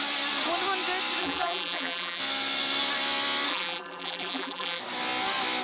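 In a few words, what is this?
rally car engine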